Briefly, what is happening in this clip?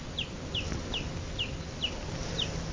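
Baby showgirl silkie chick peeping.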